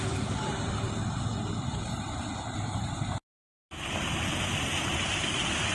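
Fountain jets splashing into the basin, a steady rush of falling water over a low hum. The sound cuts out for half a second about three and a half seconds in, then returns with a brighter splash.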